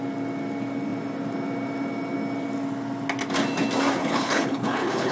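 Office photocopier humming steadily, then about three seconds in a series of sharp clicks and clacks as its mechanism starts a copy run, after which it runs louder and busier.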